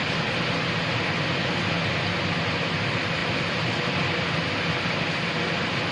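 Rain falling steadily: an even hiss that holds level, with nothing standing out.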